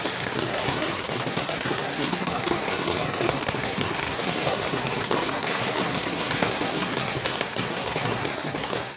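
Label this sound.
firecracker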